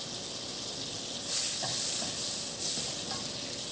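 Butter melting in hot cooking oil in a wok, sizzling steadily while a wooden spoon stirs it. The sizzle swells louder twice, a little under one and a half seconds in and again about two and a half seconds in.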